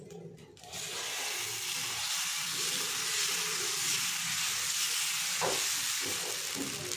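Dosa batter sizzling on a hot tawa as it is poured and spread with a ladle. The sizzle starts about half a second in, holds steady, and fades near the end, with one short knock of the ladle a little before that.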